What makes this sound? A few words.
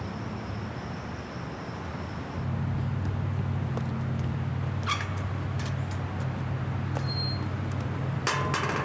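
city ambience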